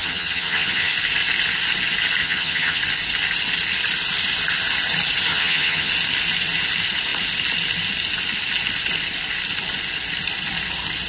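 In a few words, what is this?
frying meat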